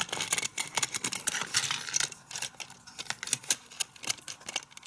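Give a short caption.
Hard plastic toy playset being handled, with a small die-cast toy fire truck rattling along its plastic track. Clicks come throughout, with several louder bursts of clattering.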